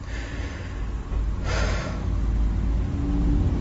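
A man breathing audibly: a faint breath near the start and a louder intake of breath about two seconds in, over a low steady hum.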